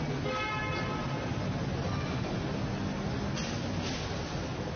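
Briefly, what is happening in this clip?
Steady low mechanical rumble, like a running engine.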